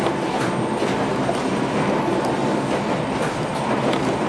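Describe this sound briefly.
Jōmō Electric Railway electric train running, heard from inside the carriage: steady running noise with a constant motor hum and the clickety-clack of wheels over rail joints.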